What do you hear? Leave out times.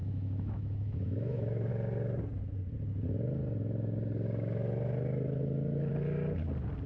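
Yamaha MT-series motorcycle engine, heard from the rider's position, accelerating in repeated bursts: its pitch climbs as the throttle opens.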